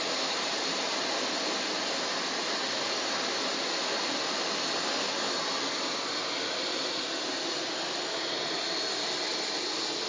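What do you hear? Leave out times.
Twin JetCentral Super Eagle model turbine engines of a large RC F-4 Phantom running steadily: a loud rushing hiss with a high, steady turbine whine.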